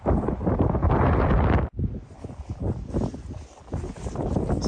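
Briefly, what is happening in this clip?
Boots crunching over a shingle beach, pebbles clicking and shifting underfoot.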